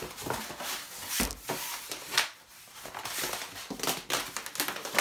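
Sheets of paper-faced foam board being handled and slid over one another and over a cutting mat: rustling and scraping broken by several sharp knocks, the loudest about two and a half seconds in.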